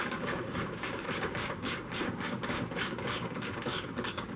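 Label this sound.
ratchet wrench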